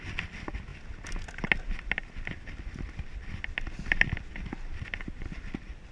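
Mountain bike rolling fast down a bumpy dirt singletrack: irregular clicks, knocks and rattles from the bike over the rough trail, over a low steady rumble.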